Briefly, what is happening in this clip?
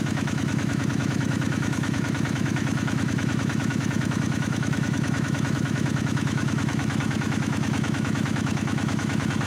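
Single-cylinder diesel engine of a công nông farm truck running steadily at a fast, even thump.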